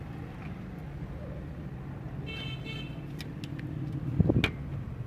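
Steady low hum of road traffic, with a short car-horn toot about two and a half seconds in. A few light clicks and one thump near the end come from the screwdriver and hands working the plastic hose adapter on the tap.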